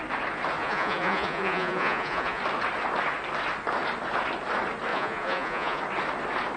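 Audience applauding: many hands clapping at once, dense and steady throughout.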